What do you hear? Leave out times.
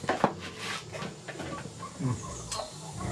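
Chopsticks and a bowl clicking and clinking at a meal, in sharp separate clicks, with chickens clucking and small birds chirping in the background.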